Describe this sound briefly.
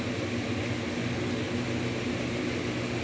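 Steady mechanical hum with a low buzz and an even hiss over it, like a running motor.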